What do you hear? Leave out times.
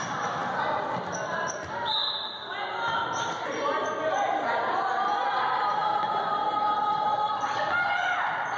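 A basketball dribbled on a hardwood gym court, with players' and spectators' shouts echoing in a large gymnasium.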